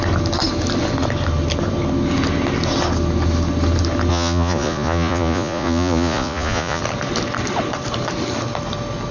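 Maltese mother dog licking her newborn puppy clean, a run of wet, irregular licking and smacking clicks from her tongue and mouth.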